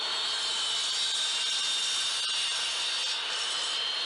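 Bosch miter saw running at full speed with its blade cutting through a thick bamboo pole: a loud, steady high-pitched whine over rough cutting noise.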